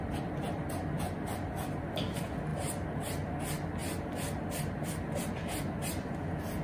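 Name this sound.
suede rubbing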